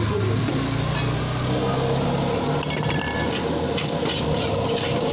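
Fried rice sizzling in a wok while a metal spatula stirs it, scraping and clinking against the pan about two and a half seconds in and again near the end.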